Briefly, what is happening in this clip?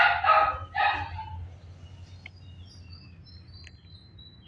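Kitten meowing.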